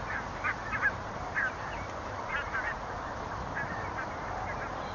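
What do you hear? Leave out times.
A large flock of geese flying over, many birds honking at once in a dense stream of short, overlapping calls.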